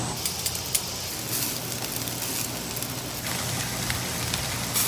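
Food sizzling over a charcoal grill, a hiss that swells and fades in stretches with small scattered crackles.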